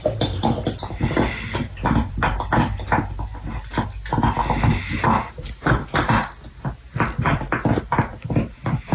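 A dog chewing and gnawing on a chew held between its paws: a run of irregular short clicks and crunches.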